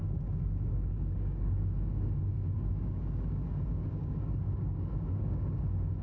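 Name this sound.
car interior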